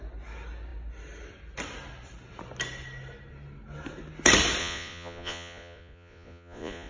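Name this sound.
barbell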